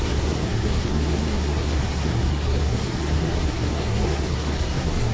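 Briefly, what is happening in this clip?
Inflatable boat's outboard motor running at a steady speed, with a constant rush of wind and water noise over it.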